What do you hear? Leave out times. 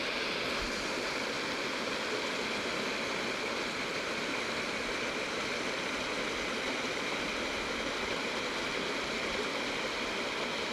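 Shallow stream running over flat bedrock and breaking into small white-water riffles: a steady rushing and splashing of water.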